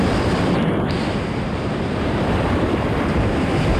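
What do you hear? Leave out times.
Whitewater rapids rushing loud and close around a kayak, with water splashing over the bow and spray hitting the camera.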